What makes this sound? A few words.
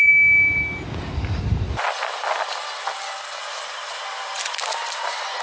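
metal clink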